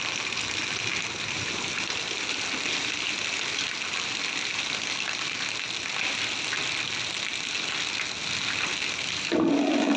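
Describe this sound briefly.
Heavy rain pouring steadily onto concrete and puddles, an even hiss.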